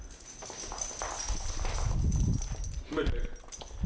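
Low rumbling handling and shuffling noise with soft, indistinct voices as a small dog is called over and comes across the floor to the couch.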